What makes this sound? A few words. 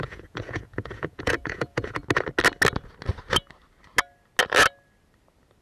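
handling noise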